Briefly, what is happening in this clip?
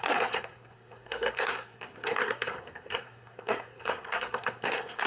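Plastic toy links and rings rattling and clicking against a baby activity jumper's tray as a toddler handles them.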